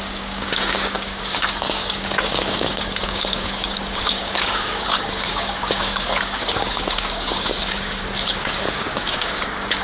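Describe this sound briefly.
Footsteps on snow: a string of short, irregular steps from people and a small dog walking, over a faint steady hum.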